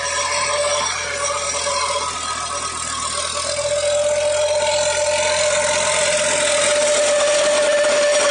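New Holland tractor's diesel engine running under load while its PTO drives a rotavator tilling the soil. The sound is steady, with a whine that gets louder about three and a half seconds in.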